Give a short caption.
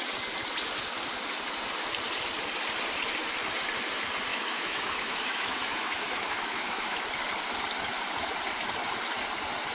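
Creek water flowing in a steady rush.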